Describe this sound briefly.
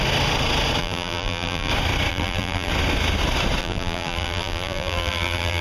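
Motorcycle engine running at road speed under a steady rumble of wind on the microphone, its pitch rising and falling with the throttle through the curves.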